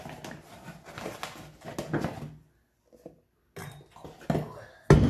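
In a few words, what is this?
stand mixer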